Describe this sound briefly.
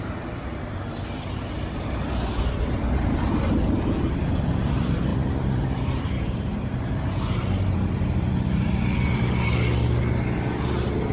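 Motorcycles riding past one after another in a steady stream, the engine sound swelling and fading as each bike goes by, with car traffic mixed in.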